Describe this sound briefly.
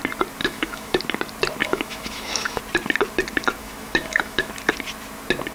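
Close-miked wet mouth sounds.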